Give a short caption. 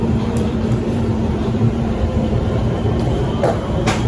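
Kawasaki Heavy Industries C151 metro train heard from inside the car as it pulls away, a steady hum under a traction-motor whine that slowly rises in pitch as the train gathers speed.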